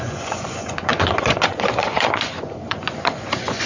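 Paper rustling and crackling as a sheet is handled and shifted: a quick run of small crackles about a second in, then a few scattered ticks.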